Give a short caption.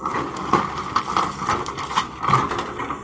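Hydraulic excavator's diesel engine running steadily under load, with stones knocking and clattering again and again as the bucket digs and sorts rock.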